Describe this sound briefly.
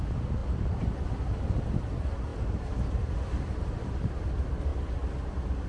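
The Sea Ray Sundancer's twin MerCruiser 7.4-litre V8 inboard engines running steadily under way, a low rumble, with wind buffeting the microphone and water washing along the hull.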